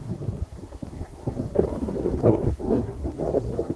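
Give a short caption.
Wind buffeting a handheld phone's microphone.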